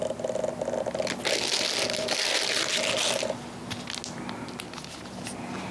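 Plastic packaging crinkling as it is handled, a rustling burst of about two seconds, followed by a few light clicks.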